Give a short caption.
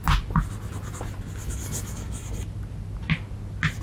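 Chalk writing on a green chalkboard: faint scratching of the chalk stroking the board, with a few sharp taps as it strikes the surface.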